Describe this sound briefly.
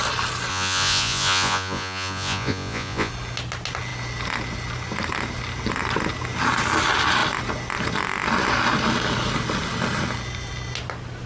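Handheld electric milk frother running in a mug of coffee with oat creamer, its spinning wire whisk churning the liquid into foam. There are two longer stretches of frothy swishing, and scattered sharp clicks throughout.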